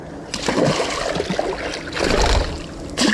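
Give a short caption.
A hooked fish splashing and thrashing at the water's surface near the bank, in several short splashy bursts.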